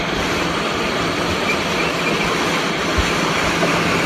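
Hot-air soldering gun running, a steady rush of blown air with a constant low hum, heating flux on a circuit board to loosen balled solder.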